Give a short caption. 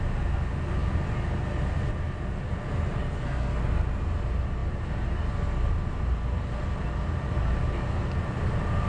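A boat's engine running steadily under way: a constant low rumble with a faint steady whine above it, mixed with the rush of water churning along the hull.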